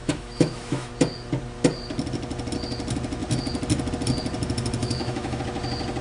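Small stepper motors of salvaged floppy and CD-ROM drive sleds driving the axes of a homemade CNC machine. They first step in separate clicks about three a second, then from about two seconds in run as a fast, continuous buzz of steps.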